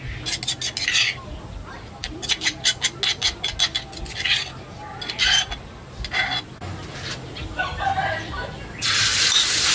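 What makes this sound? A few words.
frying food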